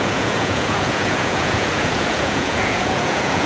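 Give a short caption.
Sea surf washing in over the shallows at the shoreline.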